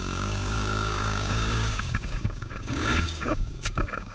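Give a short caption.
KTM dirt bike engine idling steadily.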